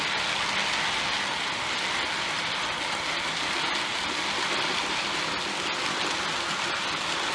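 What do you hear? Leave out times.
Model railway engineering train of ballast and sleeper wagons running past on the layout's track.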